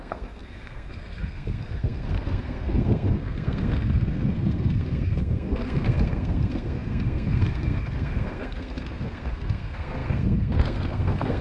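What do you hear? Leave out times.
Wind buffeting the camera microphone over the rumble of a Scott Ransom full-suspension mountain bike's tyres on a rocky dirt trail during a descent. Scattered knocks and rattles run through it as the bike goes over bumps.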